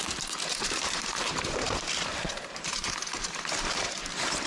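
Footsteps crunching through dry leaf litter and twigs on a forest floor, an irregular string of sharp crackles and snaps.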